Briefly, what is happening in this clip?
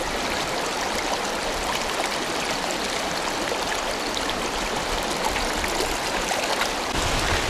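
Mountain river rushing steadily, an even, unbroken sound of running water.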